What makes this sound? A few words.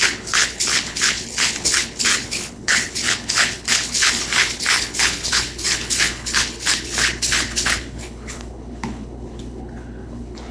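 spice grinder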